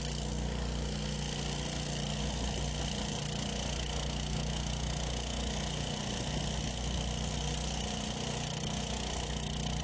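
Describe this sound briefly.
A motor running steadily at one unchanging low pitch, a continuous hum.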